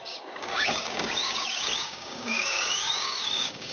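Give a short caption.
Onboard sound of a radio-controlled racing truck.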